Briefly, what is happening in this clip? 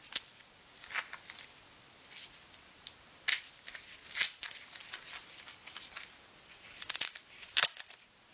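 Brown paper and tape being peeled by hand off a molding-plane blade: scattered light crackles and sharp clicks at irregular intervals.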